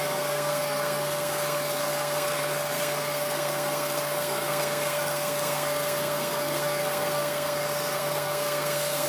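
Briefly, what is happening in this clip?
Bench drill press motor running with a steady hum while small wooden watch parts are drilled.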